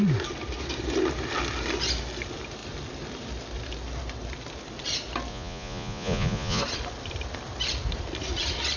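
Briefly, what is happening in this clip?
Fish deep-frying in hot oil in a cast-iron pot over a fire: a steady sizzle with frequent crackles and pops.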